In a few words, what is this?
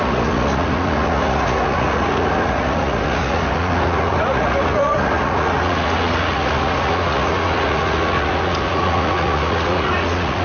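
engine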